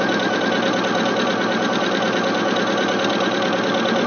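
Janome Skyline S7 computerized sewing machine sewing a seam at fast speed: a steady motor whine under the rapid, even chatter of the needle stitching.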